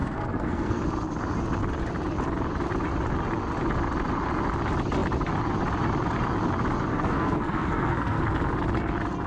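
Steady rushing wind and road noise from riding a Dualtron Thunder 2 electric scooter.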